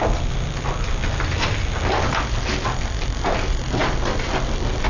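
Irregular footsteps of several people walking on a hard floor, a few steps a second, over a steady low rumble of handheld-camera handling.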